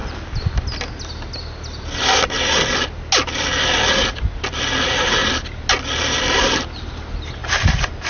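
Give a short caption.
A double chisel bit file rasping across a chisel saw-chain cutter, steel on steel, filing it square-ground.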